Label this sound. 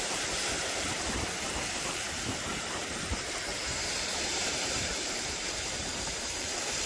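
wind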